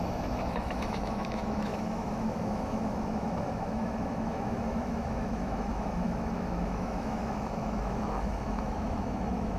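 Steady rumble of a paint spray booth's air-handling fans running, with a few light clicks about half a second in.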